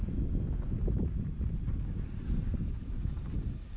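Wind buffeting the microphone, a low fluttering rumble with no clear motor tone.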